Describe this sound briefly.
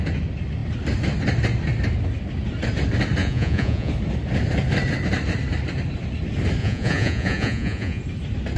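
Double-stack intermodal freight train's container well cars rolling past close by: a steady heavy rumble of steel wheels on rail.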